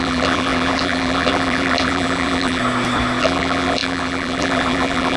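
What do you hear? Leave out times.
Low steady hum under faint room hiss, with a few soft clicks scattered irregularly.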